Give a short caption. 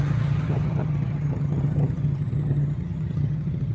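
Small motorcycle engine running steadily at cruising speed, a constant low drone, with road noise and a few knocks from the rough dirt road.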